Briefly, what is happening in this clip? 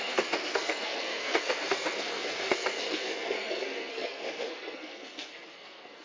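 Freight train of tank wagons rolling past, wheels clacking in quick pairs over rail joints above a steady rumble.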